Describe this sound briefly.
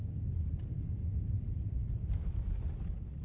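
Airliner cabin during a rough landing: a loud, steady low rumble of the aircraft on the runway.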